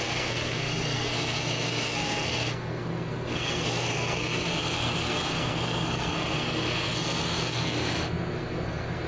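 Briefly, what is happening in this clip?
Electric bench buffer polishing a stainless steel car trim strip with rouge: a steady motor hum under the hiss of the metal rubbing on the spinning wheel.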